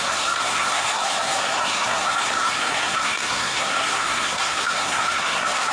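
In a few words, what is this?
pouring water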